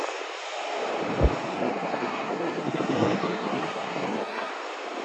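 Passenger airliner's engines running, a steady wide rushing noise that swells and fades slightly, with a short low thump about one and a half seconds in.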